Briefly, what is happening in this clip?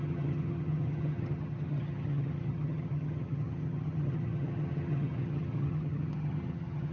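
Cockpit of a Cessna T210 Turbo Centurion II landing: the turbocharged six-cylinder engine drones steadily at low power.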